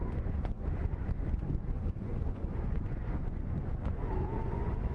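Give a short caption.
Wind buffeting the microphone of a pole-held camera on a parasailer in flight: a loud, steady low rumble.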